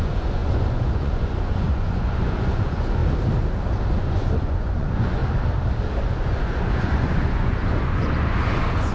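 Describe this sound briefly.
Steady low rumble of wind buffeting a hood-mounted camera's microphone, mixed with road and engine noise from a Jeep driving slowly.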